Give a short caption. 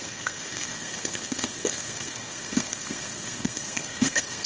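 Raindrops pattering in scattered, irregular ticks over a faint hiss of light rain.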